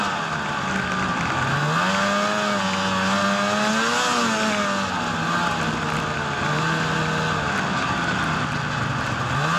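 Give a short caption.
Snowmobile engine running on a trail ride.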